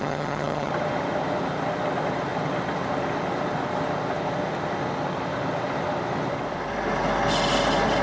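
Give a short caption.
Metal lathe machining a steel adapter.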